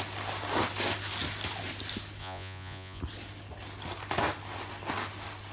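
A dog rummaging and biting in a heap of tissue paper, the paper crinkling and tearing in irregular bursts. The loudest bursts come just after the start, around half a second in, and twice near the end.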